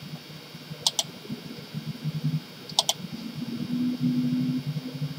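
Computer mouse clicking: two quick double clicks about two seconds apart, over a faint low hum.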